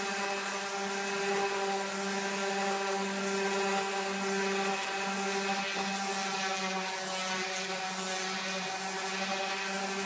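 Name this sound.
orbital sander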